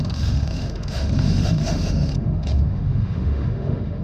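A boat's engine running with a steady low rumble, with wind on the microphone; a hiss of wind or spray fades out about halfway through.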